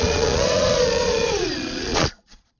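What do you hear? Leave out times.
Quadcopter drone's electric motors and propellers whining close up, the pitch rising and falling with the throttle.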